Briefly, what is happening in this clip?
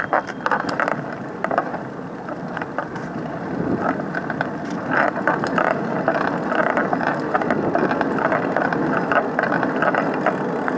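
A moving vehicle rattling as it travels.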